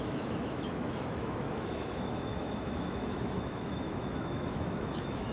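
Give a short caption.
Steady low rumble of a large passing vehicle.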